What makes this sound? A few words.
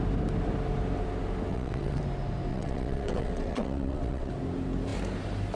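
car engine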